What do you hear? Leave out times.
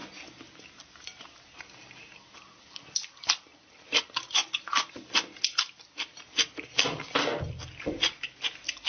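Close-miked eating of raw red prawns: many small clicks and crackles as the shells are peeled by hand, with wet sucking and slurping as the heads are sucked out.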